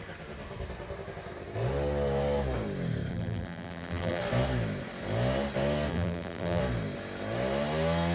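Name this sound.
scooter engine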